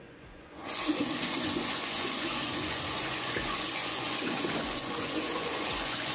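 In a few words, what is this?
water tap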